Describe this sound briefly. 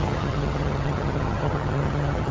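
Express train pulling into a station platform and rolling slowly past close by: a steady low rumble from the cars and wheels, with no horn or sharp events.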